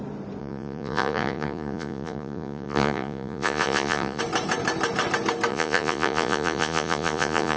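Hydraulic rock breaker on a Volvo excavator hammering rock in rapid, even blows, over the excavator's diesel engine running steadily. The hammering comes in short spells at first, then runs on without a break from about three seconds in.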